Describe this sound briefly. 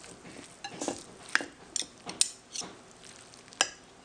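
A metal serving spoon clinks and scrapes against a ceramic bowl as tabbouleh is stirred and tossed.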